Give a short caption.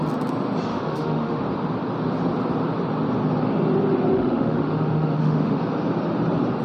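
Steady background noise, an even low hum with hiss that holds at one level, with a few faint light clicks.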